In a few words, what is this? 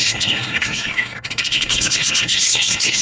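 budgerigar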